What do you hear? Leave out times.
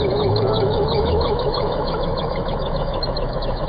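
Electric RC car motor whining as the car drives about.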